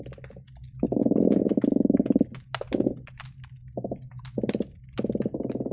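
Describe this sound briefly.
Croakers calling underwater, picked up by a hydrophone.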